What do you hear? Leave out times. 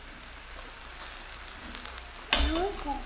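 Zucchini slices sizzling on a hot tabletop griddle, a steady hiss.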